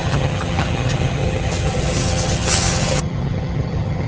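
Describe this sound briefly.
Steady low rumble of the Sunrise Izumo sleeper train running, heard inside a compartment, with a faint steady hum above it.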